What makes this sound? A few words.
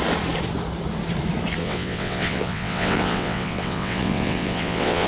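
ocean waves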